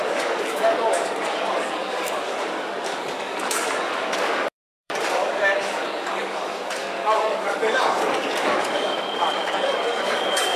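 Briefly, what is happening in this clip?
Indoor sports-hall ambience with a murmur of many people talking and scattered sharp clicks.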